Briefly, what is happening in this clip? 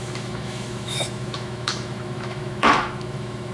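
A few light clinks and taps from a straw stirring an iced latte in a glass cup.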